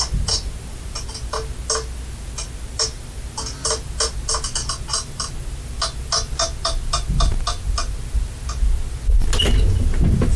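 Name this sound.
clicking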